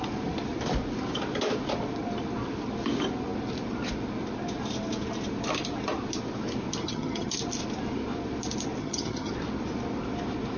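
Steady low room hum with scattered small clicks and metallic clinks, the loudest about one and a half seconds in and a quick run of light ticks near the end.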